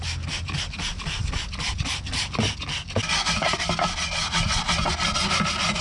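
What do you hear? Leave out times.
Hand scrubbing of a Mercedes W123 rear trailing arm and backing plate with cleaner.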